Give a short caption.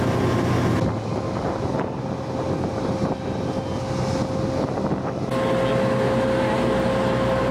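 Steady mechanical drone with a constant hum.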